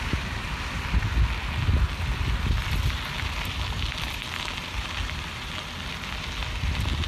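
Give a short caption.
Bicycle tyres rolling over a gravel trail, a steady crackling hiss with a few sharp ticks of grit, while wind buffets the phone's microphone in gusts.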